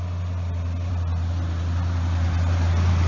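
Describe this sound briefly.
1979 Ford F-150's 351M V8 running as the lifted truck drives past, the engine pitch rising and falling with the throttle.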